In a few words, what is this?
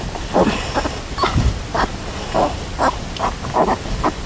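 pig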